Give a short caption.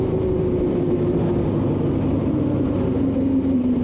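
Go-kart's 212cc single-cylinder engine running under way.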